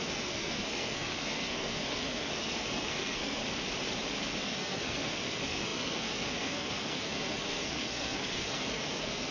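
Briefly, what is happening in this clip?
Garden fountain water splashing in a steady, unbroken rush.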